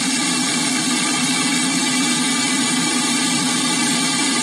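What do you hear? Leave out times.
Racing car engine running at steady revs: a loud, constant drone that holds one even pitch.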